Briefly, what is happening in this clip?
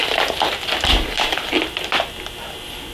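Lay's potato chip bag crinkling and crackling as it is lifted and turned over in the hand.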